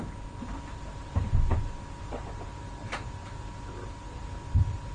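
Scattered knocks and clicks with a few dull thumps, the heaviest about one and a half seconds in and near five seconds in, over a faint steady hum.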